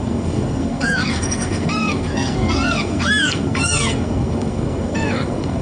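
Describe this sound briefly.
Newborn kitten mewing: a quick run of about eight short, high-pitched mews that rise and fall.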